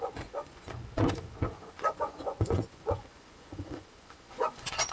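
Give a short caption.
Metal hand tools and small engine parts clinking and clattering as they are handled and set down on a workbench: scattered sharp taps and clicks.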